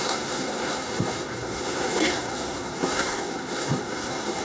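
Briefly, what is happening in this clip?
Glass carafe of a Mr. Coffee 12-cup coffee maker being handled: a scattered series of light clinks and knocks.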